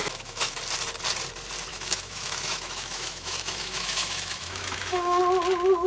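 Plastic poly mailer bag crinkling and rustling in many quick sharp crackles as it is opened and a plastic-bagged hoodie is pulled out. Near the end a held, wavering voice-like note sounds over the crinkling.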